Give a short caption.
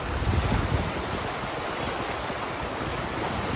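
A car wading through deep floodwater, its body pushing a wave of water that rushes and splashes along its side, with wind buffeting the microphone.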